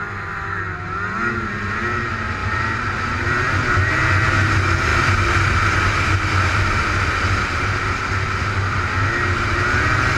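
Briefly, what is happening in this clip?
Snowmobile engine accelerating.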